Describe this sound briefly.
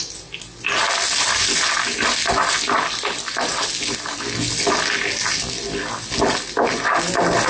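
Ingredients frying in hot cooking oil in a frying pan.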